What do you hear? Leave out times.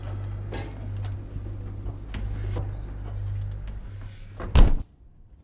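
Rummaging in an open refrigerator, with clinks and knocks of jars and a carton being moved over a steady low hum.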